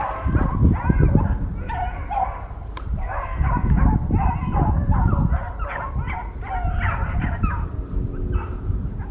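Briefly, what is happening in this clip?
A pack of rabbit hounds giving voice: many overlapping short barks and bawls from several dogs, continuing without a break.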